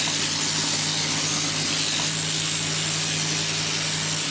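Sheep-shearing handpiece running steadily as it shears a fleece, a constant low hum under a high hiss.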